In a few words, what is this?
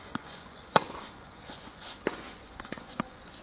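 tennis racket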